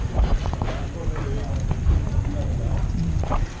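A pushed stroller rolling over street paving, heard through a camera riding on it: low rumbling with light clicks, and a sharp knock about half a second in.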